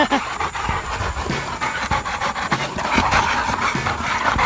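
Pit bulls panting, with a brief pitched dog vocal sound right at the start.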